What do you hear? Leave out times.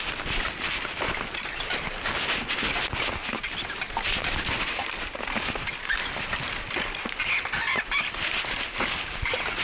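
Recumbent trike rolling down a rough dirt trail: tyres crunching over stones, twigs and leaf litter while the frame and chain rattle, in a continuous irregular crackle with a few brief high squeaks.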